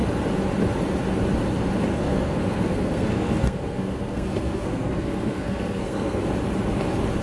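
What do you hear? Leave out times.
Steady running noise of a car on a wet road, heard from inside the cabin: engine and tyre noise.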